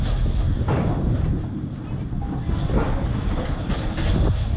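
Low rumble and rattle of a Garbrick Merry Mixer, a scrambler-type spinning ride, heard from a rider's car in motion, mixed with wind buffeting the microphone. It swells and eases irregularly as the car swings.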